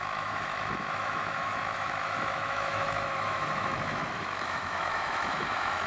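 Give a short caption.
Kubota combine harvester running.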